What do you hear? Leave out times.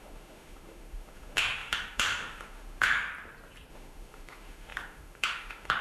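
Wet smacking, sucking and chewing mouth sounds from a puppy and a baby macaque, in bursts of quick clicks with pauses between.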